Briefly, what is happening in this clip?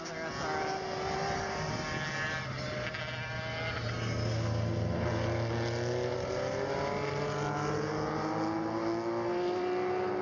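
Racing motorcycles going through a corner, their engine notes rising and falling in pitch with several bikes heard at once.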